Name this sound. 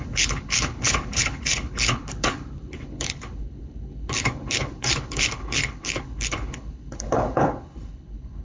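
ratchet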